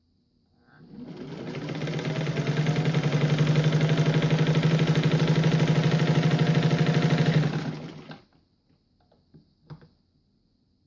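Freshly cleaned 1931 Singer 15-91 sewing machine, driven by its built-in potted motor, sewing through cloth. It speeds up about a second in, runs with a fast, even stitch rhythm for several seconds, then slows and stops. A few small clicks follow near the end.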